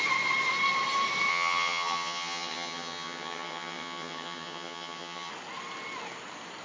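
Traxxas Spartan RC speedboat's brushless electric motor whining at speed over the hiss of the hull on the water. The high whine holds steady, then drops in pitch about two seconds in as the throttle comes off. After that it comes back fainter with the boat far out, rising and falling with the throttle.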